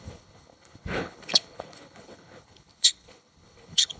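A small pet parrot giving short, high-pitched squeaky chirps, about one and a half seconds in and again about three seconds in, with a brief rustle of the bed covers just before the first.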